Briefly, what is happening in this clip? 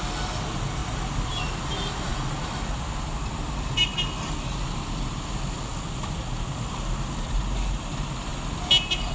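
City road traffic: a steady rumble of passing vehicles.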